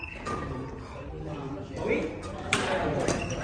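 Badminton racket hitting a shuttlecock twice, with sharp pops about two and a half seconds in and half a second later, echoing in a large hall, amid players' voices.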